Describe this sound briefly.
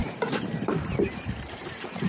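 Pieces of raw lamb being handled from a clay bowl into a clay jar.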